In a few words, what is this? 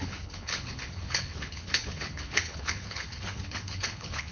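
pepper grinder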